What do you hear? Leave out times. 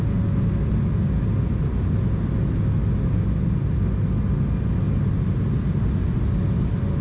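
Steady cabin noise inside an Embraer 175 airliner on approach: a low rumble of airflow and its GE CF34-8E turbofan engines, with a steady mid-pitched hum that wavers slightly in pitch.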